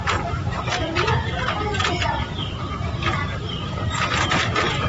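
Rabbit crunching a carrot: irregular sharp crunches in small clusters, the densest about four seconds in, over a low steady hum.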